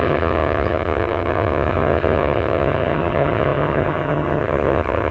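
Twin-engine widebody jet airliner climbing out just after takeoff, its turbofan engines at takeoff power: a steady, loud jet roar with a faint high whine over it.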